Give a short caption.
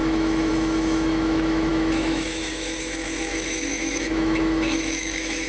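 Wood lathe running with a steady hum while a 3/8-inch detail gouge roughs down a small spinning wood blank.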